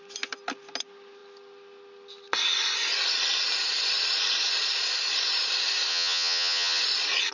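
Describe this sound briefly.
Gas blowtorch burning with a steady loud hiss as it heats an engine cylinder head to loosen the old valve guides.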